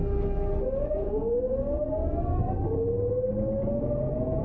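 Tokyu 9000 series train's early Hitachi GTO-VVVF inverter whining as the train accelerates. The whine climbs in pitch, drops back about three seconds in and climbs again, over the low rumble of the running train.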